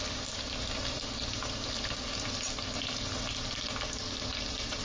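Panko-breaded onion rings deep-frying in a pot of hot oil: a steady sizzle dotted with small crackles.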